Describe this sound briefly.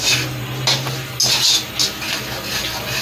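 Spatula scraping and stirring dry semolina around a thin iron kadhai in quick, irregular strokes, as the semolina is dry-roasted toward light brown. A low steady hum runs underneath.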